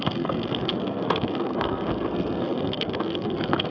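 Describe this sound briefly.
Mountain bike rolling fast down a dirt trail: a steady rush of wind on the action camera's microphone mixed with tyre noise on the ground and frequent rattles and clicks from the bike.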